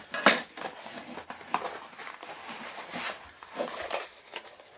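A small cardboard box being opened and handled by hand: scattered brief scrapes, rustles and clicks of cardboard flaps and packaging.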